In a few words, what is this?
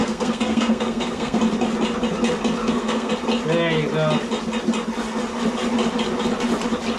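drain snake machine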